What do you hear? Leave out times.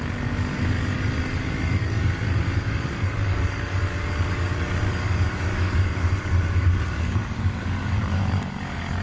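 Onboard sound of a Briggs and Stratton Animal single-cylinder four-stroke kart engine under race load, its revs climbing along the straights and dropping back into the corners.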